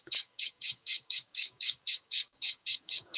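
Soft pastel stick scraped with a small blade to make pastel dust: quick, even scratching strokes, about four or five a second.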